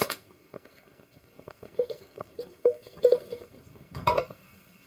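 Thin sheet-metal pieces of a homemade alcohol stove and its windscreen clinking as they are handled: a sharp clack at the start, then a string of light ringing clinks, and one more clink near the end.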